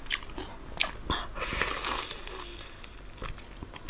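Close-miked chewing of crispy fried chicken cutlet, with a few sharp crunches spread through the chewing.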